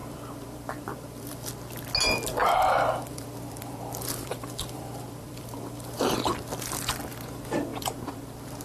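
A man drinking a shot of soju and eating a raw oyster: a sharp glassy clink about one and a half seconds in with a breath out right after, then soft slurping and chewing as he takes the oyster from its shell.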